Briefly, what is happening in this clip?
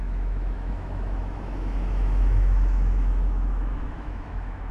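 A car drives past on the street.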